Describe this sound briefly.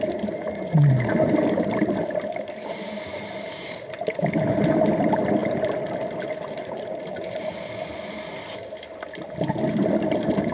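Scuba diver breathing through a regulator underwater: a short hiss on each inhale.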